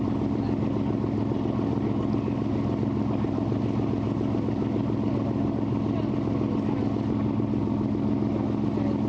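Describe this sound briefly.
A lake cruise boat's engine running steadily, a low, even drone, with water and wind noise over it.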